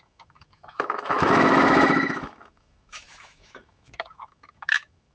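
Electric household sewing machine stitching zipper tape onto a jacket: one short run of rapid, even needle strokes starting about a second in and lasting about a second and a half. A few faint clicks follow.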